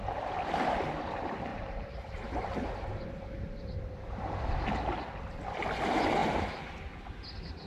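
Small lake waves washing in on the shore, several swells that rise and fall about every one to two seconds, the biggest about six seconds in.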